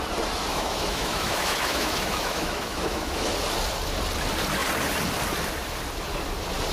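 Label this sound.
ocean waves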